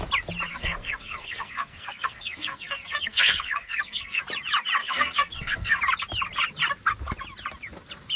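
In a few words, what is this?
chicken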